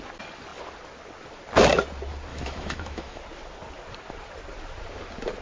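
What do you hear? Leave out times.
A camouflage tarp ground sheet and backpack gear handled on dry leaf litter: light rustles and scuffs.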